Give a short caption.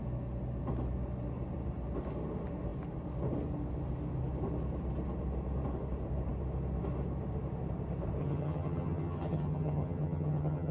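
KiHa 185 series diesel railcar under way: a steady low drone from the diesel engine and running gear.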